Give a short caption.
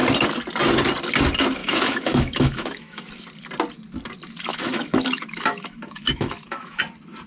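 Dishes being washed at a kitchen sink: tap water runs in several short spells, with knocks and clinks of dishes and utensils in between, over a steady low hum.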